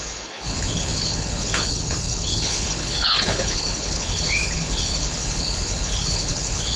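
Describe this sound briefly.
A cricket chirping in a quick, even pulse, faint over a steady hiss. A handful of short, sharp clicks or taps stand out.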